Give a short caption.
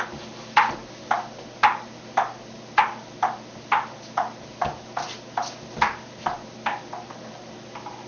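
Table tennis ball bouncing.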